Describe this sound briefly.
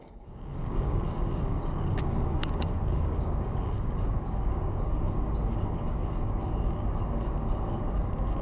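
Steady road and engine rumble of a car driving on a highway, heard from inside the cabin as picked up by a dashcam.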